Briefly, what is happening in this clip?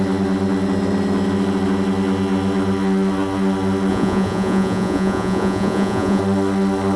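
Brushless motors (Multistar 2212 920kv) and 10x4.5 propellers of a quadcopter in flight, heard from a camera mounted on its frame: a loud, steady whining hum made of several stacked tones, wavering slightly in pitch and level.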